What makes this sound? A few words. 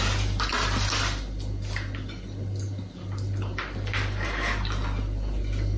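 spoon on foil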